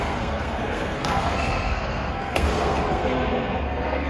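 Sharp racket-on-shuttlecock clicks, one about a second in and another past two and a half seconds, over a steady murmur of voices and court noise in a large, echoing sports hall.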